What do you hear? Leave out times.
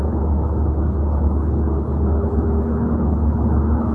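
Casting plant machinery heard from a distance, a steady muffled low engine roar with faint tones drifting in and out over it. The recorder blames the roar and its harmonics on failing equipment.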